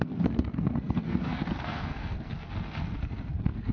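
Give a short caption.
Fireworks display.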